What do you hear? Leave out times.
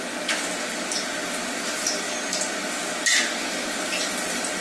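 Cornstarch-coated pork pieces deep-frying in hot oil: a steady bubbling sizzle with a few sharp clicks of a ladle stirring in the pan.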